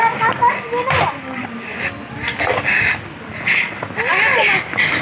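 Children's voices calling and chattering, not clearly worded, with a few sharp knocks in between.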